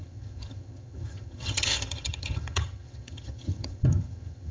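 Metal parts of a Hurst four-speed shifter handled on the bench while its bridge plate is fitted: a scraping rustle about two seconds in, a sharp click, then a dull thump near the end as the shifter body knocks down.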